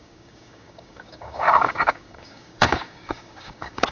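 A short metallic scrape, then a few sharp metal clicks and clanks from a driveshaft U-joint and yoke being worked in a bench vise as the joint is pressed and freed. The loudest click comes just under three seconds in.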